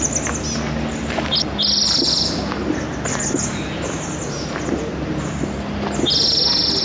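Small songbirds chirping in quick high series, with two short buzzy trills, one about one and a half seconds in and one near the end, over a faint steady low hum.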